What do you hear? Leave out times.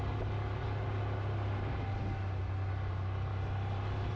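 Can-Am Maverick X rs side-by-side's engine running steadily while driving along a dirt road, with a strong low hum; its pitch rises and shifts a little now and then as the speed changes.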